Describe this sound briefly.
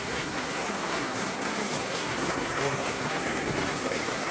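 A roomful of schoolchildren applauding together: a dense, steady clapping with no let-up, given as praise for a pupil.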